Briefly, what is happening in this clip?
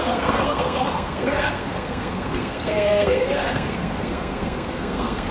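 Footballers' scattered shouts and calls during play.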